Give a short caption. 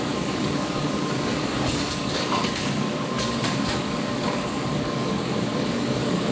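Automated paint roller finishing line running.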